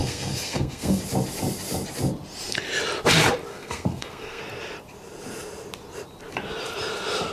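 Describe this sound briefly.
Wood chisel hand-paring the floor of a hinge rebate in a hardwood door-frame jamb: repeated scraping strokes as thin shavings come off, levelling a spot that is still slightly high.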